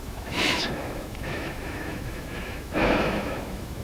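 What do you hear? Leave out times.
A person breathing audibly through the nose, a few faint, short breaths over low room hiss.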